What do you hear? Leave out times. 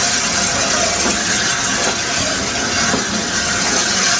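LNER Peppercorn A1 Pacific steam locomotive, a three-cylinder engine, working a passenger train slowly past, with a steady hiss of escaping steam and the rumble of the train.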